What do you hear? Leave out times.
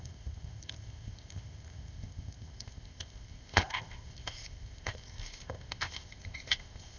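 Camp cookware and utensils being handled: about ten light clicks, clinks and taps scattered through, over a faint steady low rumble.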